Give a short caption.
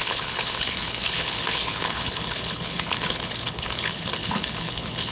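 Chicken pieces frying in hot olive oil in a pan.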